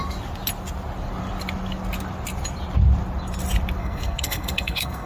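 Light metallic clicks and taps as the dust cover is pushed onto the driveshaft nut at the centre of a van's front wheel hub, with one dull low thump about three seconds in.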